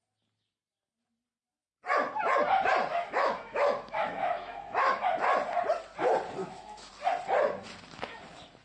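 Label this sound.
dog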